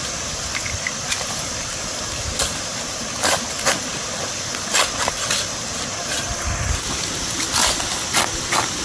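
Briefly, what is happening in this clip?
Cobblestones clacking against each other as they are handled and set, in irregular sharp knocks, sometimes two in quick succession.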